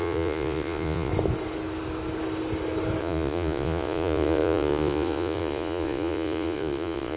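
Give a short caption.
Boeing 747-400 jumbo jet's four jet engines running as the airliner rolls out along the runway after landing: a steady loud jet rush.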